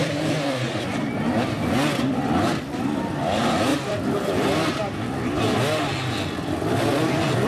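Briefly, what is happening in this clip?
Several enduro dirt bikes revving hard, their engines rising and falling in pitch over and over as they climb obstacles.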